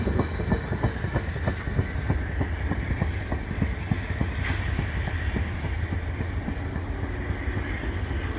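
Via Rail's stainless-steel Budd passenger coaches rolling past, their wheels clacking over rail joints over a low rumble. The clacks are loud and close together at first, then thin out and fade as the last car pulls away.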